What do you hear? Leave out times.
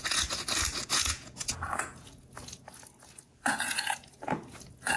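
A metal spoon stirring salad in a stainless steel bowl.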